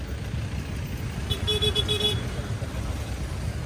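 A vehicle horn honks in a few quick toots about one and a half seconds in. Under it runs the steady low rumble of a scooter riding in heavy city traffic.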